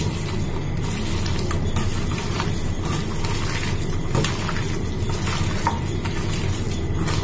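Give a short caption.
Raw chicken being mixed and squeezed by hand in a wet masala marinade in a steel bowl: a steady, soft, wet mixing sound, with a few light clicks.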